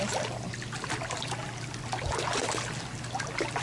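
Swimming-pool water splashing and trickling in small irregular sloshes, busiest about two seconds in, over a steady low hum.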